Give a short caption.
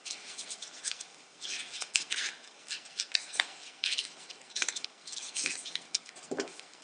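Tissue-foil origami paper crinkling and rustling as it is folded and creased by hand, in irregular crisp bursts.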